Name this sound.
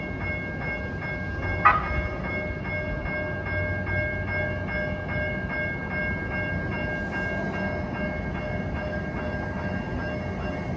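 crossing bell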